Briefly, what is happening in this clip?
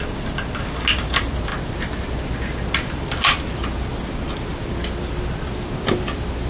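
Irregular sharp clicks and snaps of hard plastic parts as a Power Rangers Lost Galaxy Wolf Galactabeast toy is handled and its pieces moved.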